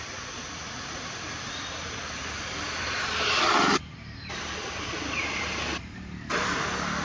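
Outdoor ambience: a steady background hiss with a faint low hum and several short high chirps that fall in pitch. About three and a half seconds in, a noise swells to its loudest and then cuts off abruptly, and the sound drops out briefly twice.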